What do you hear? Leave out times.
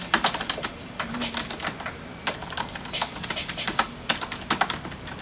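Typing on a computer keyboard.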